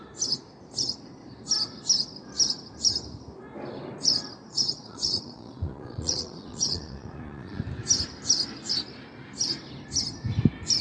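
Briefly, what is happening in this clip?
House sparrows chirping.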